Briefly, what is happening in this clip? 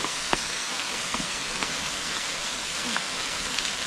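Thin waterfall spilling down a rock face and spattering on the rocks below: a steady, even hiss of falling water.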